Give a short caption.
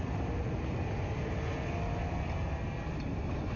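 Four-cylinder engine of a WISSOTA Hornet dirt-track race car heard from inside the car, running hard with its pitch rising and falling again and again as the driver accelerates and lifts, over heavy rumbling road and wind noise.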